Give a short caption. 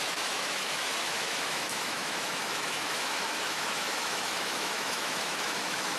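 Steady rain falling.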